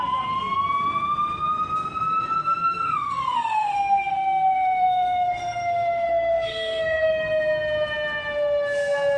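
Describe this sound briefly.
Fire engine siren wailing.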